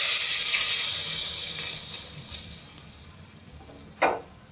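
Hot tempering oil with cumin, garlic and curry leaves poured onto cooked dal, sizzling loudly at first and dying away over about three seconds as it cools. A short knock near the end.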